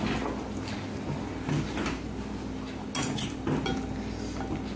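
A few light, sharp clicks and clinks, scattered a second or so apart, over quiet room tone.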